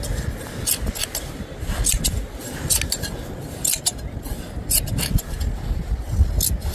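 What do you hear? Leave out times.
Hand blade shears snipping through a sheep's fleece: a steady run of sharp, irregular clicks as the blades close on the wool.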